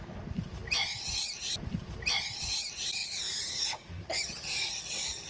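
Long-tailed macaque giving three long, shrill screams in a row, starting about half a second in: fear screams from a frightened female monkey.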